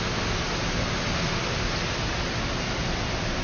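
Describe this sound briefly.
Steady, even rushing noise, like air moving, that does not change at all.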